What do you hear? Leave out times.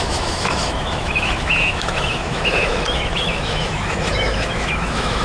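Birds calling: short, repeated chirps over a quiet outdoor hush, with a few faint clicks.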